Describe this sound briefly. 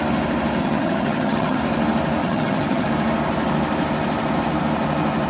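Komatsu PC200 excavator's diesel engine running steadily.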